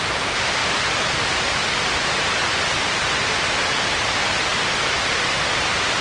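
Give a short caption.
Waterfall.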